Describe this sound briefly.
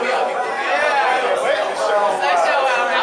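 Indistinct chatter: people's voices talking over one another, no words clear.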